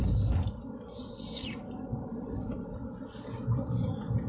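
Car driving slowly on a narrow rural road, heard from inside the cabin: a low road and tyre rumble, stronger in the first half second and then quieter. Two high, falling chirps come through, one at the very start and one about a second in.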